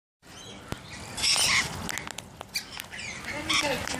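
Rainbow lorikeets calling with short squawks and chatter while bathing and splashing in a shallow pool, loudest about one and a half seconds in.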